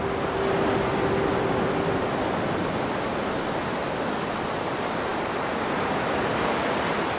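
Storm surf breaking against a breakwater and pier, a steady roar of wind and water. A faint steady tone stops a little under two and a half seconds in.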